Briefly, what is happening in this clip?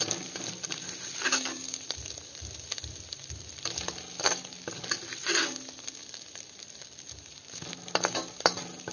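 Mushroom omelet sizzling in a black wok over a wood fire while a metal spoon scrapes the pan and scoops the food out.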